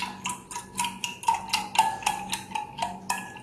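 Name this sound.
pouring milk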